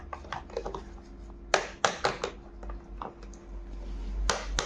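Hard plastic toy car parts clicking and snapping as they are pressed together by hand. A run of light clicks comes first, then a few sharp snaps about two seconds in and a couple more near the end.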